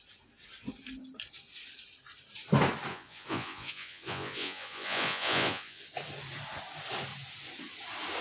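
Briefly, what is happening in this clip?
Handling noise of a plastic camping lantern: scattered knocks and clicks as its parts are fitted and it is turned over and set down, with rustling of paper beneath it.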